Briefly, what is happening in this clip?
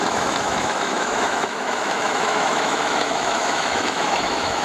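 Steady city street traffic noise, an even rushing hum that runs without a break.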